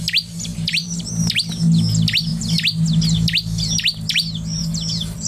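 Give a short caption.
Bar-winged prinia (ciblek) calling.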